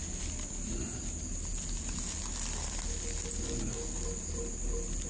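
Night insects, crickets, chirring steadily in a high, even drone, with a few soft clicks and rustles of nest grass. About two and a half seconds in, a low, evenly pulsed call of roughly four notes a second joins.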